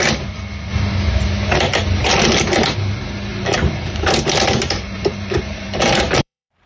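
Small electric coconut-peeling machine running with a steady motor hum. Its spinning cutter chips at a coconut held against it in about five short bursts of rapid ticking. It stops suddenly near the end.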